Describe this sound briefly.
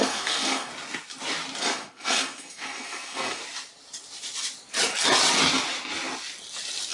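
Cat litter being scooped in a plastic litter box: irregular bursts of gritty scraping and rattling, with small clinks and knocks.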